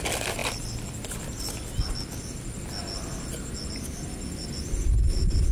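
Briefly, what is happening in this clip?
Insects chirping steadily in a faint, evenly repeating high-pitched pulse.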